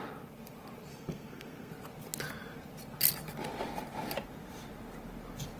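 A lock pick working inside a brass Ace pin-tumbler padlock's keyway: faint metal scraping with a few sharp little ticks, the clearest about halfway through.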